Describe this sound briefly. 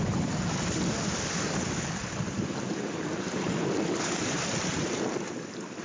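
Strong storm wind buffeting the microphone in gusts, with small waves splashing and washing onto a pebble shore.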